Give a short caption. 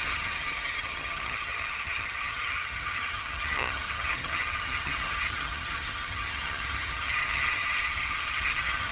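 Wind buffeting a helmet-mounted camera's microphone during a downhill drift-trike run, over the rushing hiss of the trike's wheels rolling and sliding on asphalt, with several brief louder gusts.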